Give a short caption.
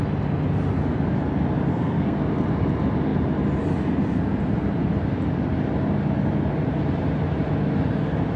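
Steady road noise heard inside a moving car's cabin: engine and tyre drone.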